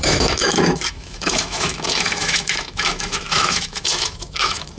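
Broken terracotta tile shards clinking and scraping against the hearth as the pieces are worked loose with a cold chisel: light, irregular taps and clinks.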